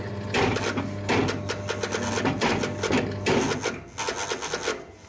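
LG top-load washing machine's drain motor running with a steady electrical hum, over rapid irregular clicking and rattling from its rusty lever mechanism. The motor is too weak to pull its lever fully to the end. The clicking eases off briefly about three and a half seconds in and again near the end.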